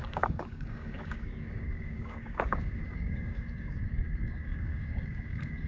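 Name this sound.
frog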